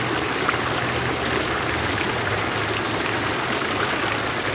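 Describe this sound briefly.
Fountain jets splashing steadily into their basin, a constant even rush of falling water.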